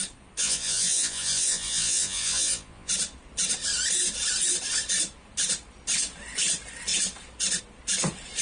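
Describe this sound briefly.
Hobby servo motors driving a robot leg's joints, whirring in short rasping bursts as the leg steps back and forth.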